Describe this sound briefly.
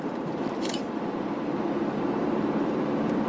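Nissan Vanette van driving on a wet road, heard from inside the cab: a steady engine hum over tyre and road noise.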